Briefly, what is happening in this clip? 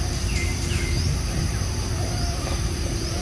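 Outdoor ambience.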